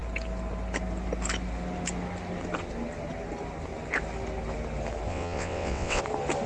Sound effects > Human sounds and actions
MASTURBATION AMATEUR
MASTURBATE MY WET PUSSY there is only sound but very exciting for you I'm really excited that you're listening to me masturbate on the phone in secret. I AM A VIRGIN Big Tits,Masturbate,masturbated Masturbation,PussyShaved,Pussy,Sucking,Solo,Real Orgasm,amateur
amateur, masturbation, orgasm, pussy